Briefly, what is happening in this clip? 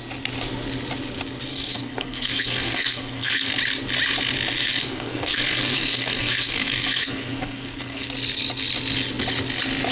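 Handling noise: rustling, clicking and clattering as the PVC torpedo body of an RC bait boat and its transmitter are handled.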